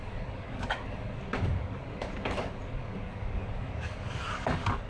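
A plastic tray being handled and set down on a wooden desk: a few light knocks and scrapes, then two sharp knocks close together near the end, the loudest of them.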